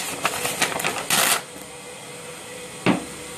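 Paper pages of a tear-off wall calendar being handled and torn off: a run of rustles and small clicks, then one loud rip of paper about a second in, and a last click near the end.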